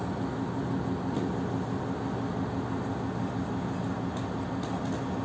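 Steady low drone of running ship's machinery, with a few faint ticks near the end.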